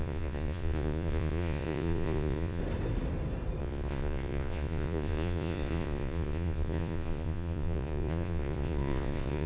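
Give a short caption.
A steady low rumbling noise, like a heavy vehicle or train running.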